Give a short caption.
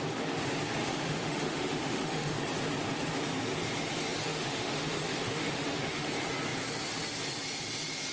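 QX-608 brush-roller potato peeling and washing machine running steadily: its six brush rollers turn and scrub a load of potatoes that tumble against the bristles under the water spray. It is a loud, continuous whirring wash.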